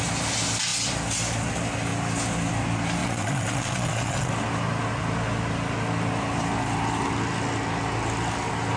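Mini tracked loader's engine running steadily at a constant speed, with a sharp knock about half a second in.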